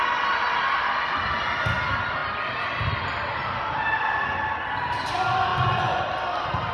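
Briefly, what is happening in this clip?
Volleyball rally in a school gym: sharp slaps of the ball against hands and arms over players' calls and spectator chatter.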